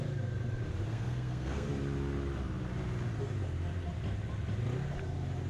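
Side-by-side UTV engines running under load and revving, the engine pitch rising and falling as the machines drive through a muddy creek bed.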